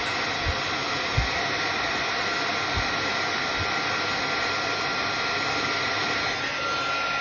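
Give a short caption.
Embossing heat tool blowing steadily, heat-setting white embossing powder, with a fan whine held on one note.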